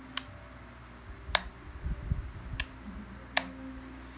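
Plastic rocker power switch of a Hoyoma HTHG-2000C heat gun clicked four times between its 0, 1 and 2 positions, with low handling rumbles between the clicks.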